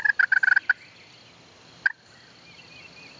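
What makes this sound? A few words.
turkey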